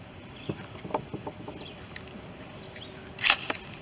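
A Remington 870 pump shotgun being handled: faint clicks and knocks as it is picked up, then one sharp, loud click about three and a half seconds in with a lighter one right after.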